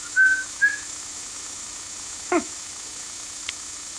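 A person whistles three short notes in the first second, each a little higher than the last, followed by a single brief sound about two and a half seconds in.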